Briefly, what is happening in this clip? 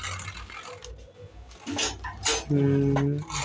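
Plastic toy tractor and trolley pushed by hand over a cloth bedsheet: the wheels roll and rattle with a scraping sound and scattered clicks and knocks.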